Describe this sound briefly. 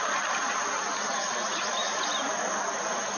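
Steady, high-pitched drone of an insect chorus.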